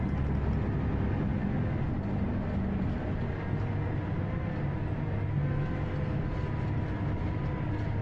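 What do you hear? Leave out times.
Scania L94UB bus's diesel engine and ZF automatic driveline running at speed, heard from inside the saloon.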